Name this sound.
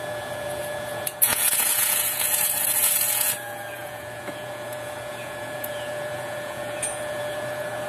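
arc welder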